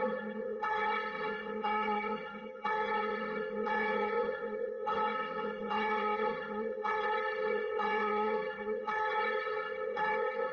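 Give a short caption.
Small bronze church bell tuned to A-flat (as'), cast in 1985 and 92 cm across, swinging and ringing at close range in its tower.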